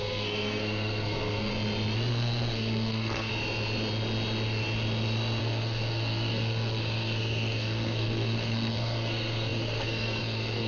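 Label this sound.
RC plane motor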